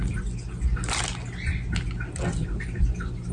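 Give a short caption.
Handling a syngonium's damp soil root ball and its plastic wrap: irregular soft squishes, crumbling and crinkling.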